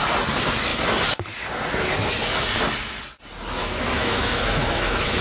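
A steady, loud rushing hiss that cuts out sharply for a split second twice.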